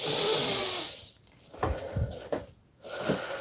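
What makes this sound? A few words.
breathing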